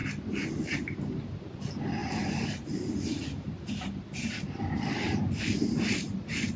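A Yaqi Slope 316 stainless steel slant safety razor with a Wizamet Super Iridium blade cutting three-day stubble under the chin. It makes a quick series of short rasping scrapes, one for each stroke.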